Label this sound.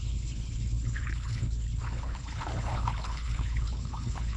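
kayak paddle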